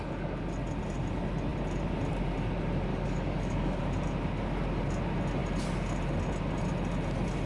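Steady drone of a semi truck's engine and road noise heard inside the cab while cruising at highway speed.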